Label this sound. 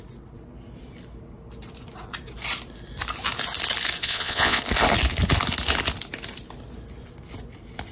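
card pack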